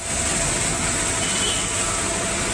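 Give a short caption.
Compressed-air paint spray gun hissing as a car body is sprayed.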